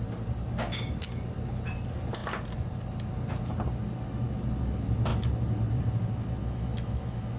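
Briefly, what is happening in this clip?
Steady low mechanical hum with scattered light clicks and taps as hands handle the plastic body and camera gimbal of a DJI Phantom 4 drone.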